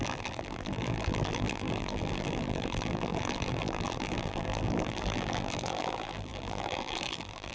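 Downhill mountain bike rolling fast over a rough gravel and dirt trail: tyres crunching on loose stones, the frame and parts rattling over the bumps, and wind rushing on the microphone.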